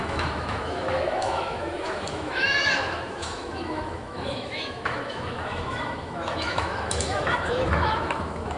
luxembourg, carrérotondes, drumtable
Inside CarréRotondes, a culture location with club and theatre hall, during an open public afternoon for kids and parents. The sound of several drum sticks hitting simultaneously on a wooden table with rubber pads as well as voices by kids and parents in a open reverbing hall.
international city scapes - social ambiences and topographic field recordings
7 November 2011, ~22:00